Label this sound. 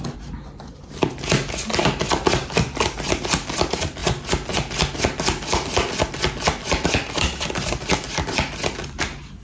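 playing cards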